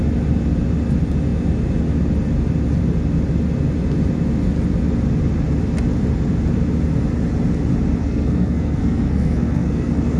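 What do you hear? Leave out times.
Airliner engines and rushing air heard from inside the cabin during the climb after takeoff: a steady, low rumble.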